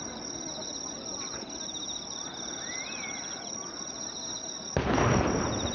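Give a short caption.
Aerial firework shells bursting.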